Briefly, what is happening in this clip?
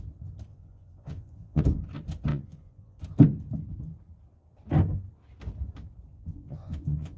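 Irregular wooden knocks and thumps, a dozen or so spaced unevenly, as boards are handled and set in place inside a wooden boat hull.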